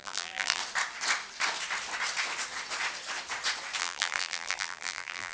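A small group of people clapping, a burst of applause that starts about a third of a second in and lasts about five seconds.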